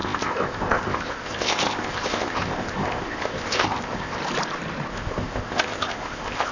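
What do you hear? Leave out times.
Sea-kayak paddling: the paddle blades dip and drip in irregular small splashes over a steady hiss of water along a folding kayak's hull.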